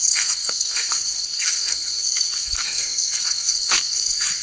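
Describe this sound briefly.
A steady, high-pitched insect chorus.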